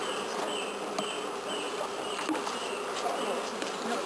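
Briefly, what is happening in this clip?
Honeybees buzzing steadily from an open hive, with a few sharp clicks of a metal hive tool on the wooden frames.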